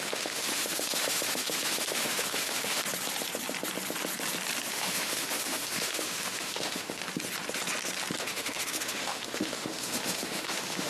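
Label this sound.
paper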